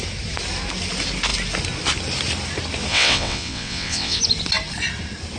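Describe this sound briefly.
A goat being milked by hand: short squirts of milk hitting a steel pot now and then, with goats bleating briefly here and there.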